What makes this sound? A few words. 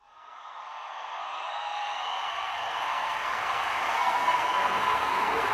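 ambience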